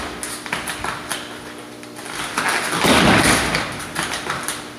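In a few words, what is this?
kick impact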